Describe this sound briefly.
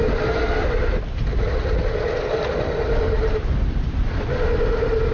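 Wind buffeting the microphone over rushing sea as a small sailing yacht runs under way.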